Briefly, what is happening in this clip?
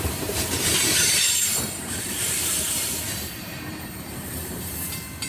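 Covered hopper cars of a freight grain train rolling past close by: wheels rumbling over the rail with a high-pitched wheel squeal.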